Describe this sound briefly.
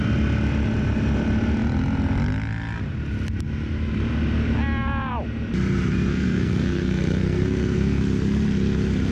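Can-Am Renegade ATV engine running under load at riding speed.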